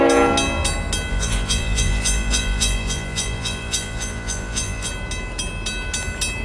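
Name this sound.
railway bell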